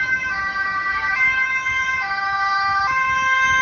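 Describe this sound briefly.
Ambulance two-tone sirens switching back and forth between a high and a low pitch over a low road-traffic rumble, growing louder as each ambulance approaches.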